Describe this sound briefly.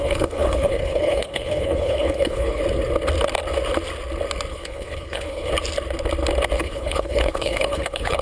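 Mountain bike descending a rough dirt singletrack, heard from a camera on the handlebars: a steady rumble of wind and tyres with many small rattles and knocks as the bike runs over bumps.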